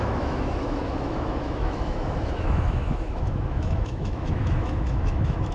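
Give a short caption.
Wind buffeting the camera microphone over the rumble of a mountain bike's tyres rolling on the road.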